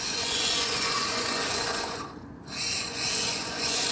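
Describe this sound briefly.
D-Like LP-86 RC drift car sliding on asphalt: a rasping scrub of its hard drift tyres with the electric drivetrain's whine.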